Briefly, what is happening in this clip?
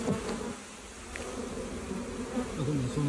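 A honey bee swarm buzzing close to the microphone: a dense, continuous hum.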